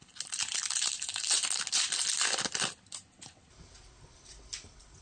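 A hockey trading-card pack's wrapper being torn open: a dense run of crinkling that stops about three seconds in, followed by a few faint taps as the stack of cards is handled.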